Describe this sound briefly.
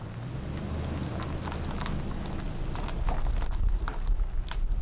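Highland Ridge travel trailer being backed slowly over a gravel campsite: its tyres crunch on the gravel under a low rumble from the tow vehicle.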